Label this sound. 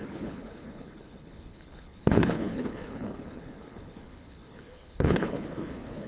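fireworks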